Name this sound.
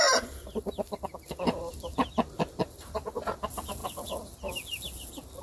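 chickens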